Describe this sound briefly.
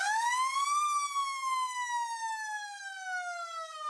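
Battery-powered 28H electromechanical siren given a short growl.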